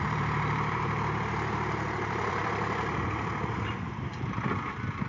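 Sonalika tractor's diesel engine running steadily under load as it pulls a fully loaded trolley of soil and rock, with an even low hum.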